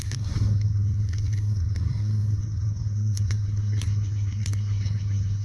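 A steady high insect drone over a steady low rumble. Scattered light clicks and a quick run of small ticks come as a jointed hard swimbait is handled and clipped onto the snap of a baitcasting rod's line.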